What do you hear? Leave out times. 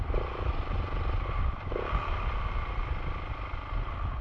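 2011 KTM 690's single-cylinder engine running as the motorcycle rides along, under a steady low rumble.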